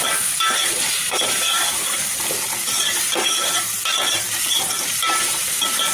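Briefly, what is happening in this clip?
Metal spoon scraping and clinking against a metal cooking pot at irregular intervals, stirring vegetables frying in oil, with a steady sizzle underneath.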